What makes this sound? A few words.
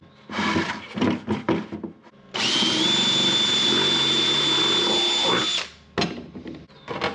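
drill and saw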